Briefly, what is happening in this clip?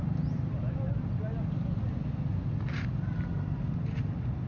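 Outdoor background sound: a steady low rumble with faint, indistinct voices of people in the distance.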